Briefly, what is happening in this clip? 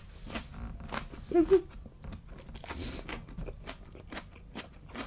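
A person biting and chewing raw blue crab salad close to the microphone: irregular crunches and cracks, a few of them sharper and louder.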